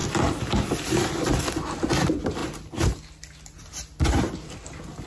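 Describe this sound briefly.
Cardboard shipping box being opened with scissors.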